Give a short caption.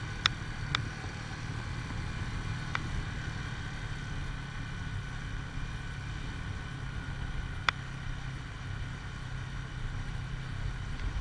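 AJS Tempest Scrambler 125 single-cylinder four-stroke engine running steadily under way, mixed with road and wind noise, with a few short sharp clicks.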